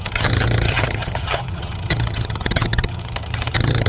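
Trading cards handled and flipped through by hand: papery rustling with many quick card clicks and slides, over a steady low electrical hum.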